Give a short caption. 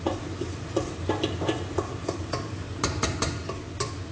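Wooden spoon scraping and knocking against a stainless steel bowl, making irregular sharp clinks, as garlic and soy sauce are scraped out into a pot. Underneath is a steady sizzle of chicken sautéing in oil.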